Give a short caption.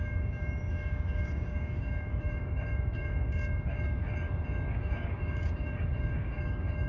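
CN freight trains' diesel locomotives and cars rolling with a steady low rumble.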